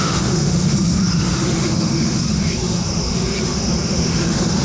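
A steady, high-pitched chorus of insects such as crickets, droning without a break, over a low steady rumble.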